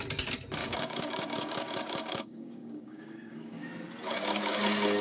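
Heavy-duty shoe-repair sewing machine stitching through the layers of a reattached bag handle, a rapid even run of about seven stitches a second. It stops for a moment a little after two seconds, then starts stitching again about four seconds in.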